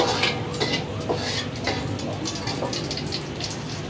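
Food frying in hot oil in a wok, a steady sizzle with many small crackles, and a sharp tap just after the start as the metal spatula strikes the wok.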